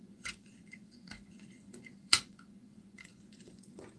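A utility knife blade cutting into a hard, dry bar of white soap, with several crisp cracks as slices break away. The loudest crack comes a little past the middle, over a faint steady hum.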